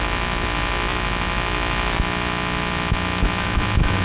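Steady electrical mains hum with a buzz of many overtones on the recording, with a few short, soft low thumps in the second half.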